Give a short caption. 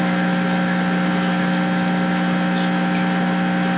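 Steady low electrical hum with a scattering of faint, short clicks and taps from a cat's mouth and paw working at a rotary thermostat dial.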